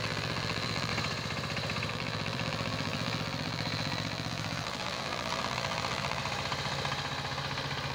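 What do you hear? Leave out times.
Two-wheel power tiller's single-cylinder diesel engine running steadily under load as the machine churns through flooded paddy mud.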